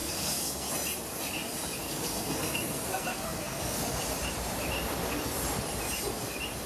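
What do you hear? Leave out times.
A freight train of autorack cars rolling past with the steady noise of steel wheels on the rail.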